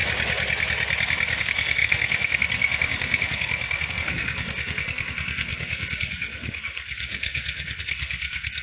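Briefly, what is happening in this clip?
Massey Ferguson diesel tractor engine running steadily under load while pulling a tined cultivator through the soil.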